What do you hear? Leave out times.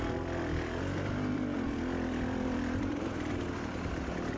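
Honda CRF dirt bike's single-cylinder four-stroke engine ridden hard on a trail, its pitch rising and falling again and again as the throttle is opened and closed.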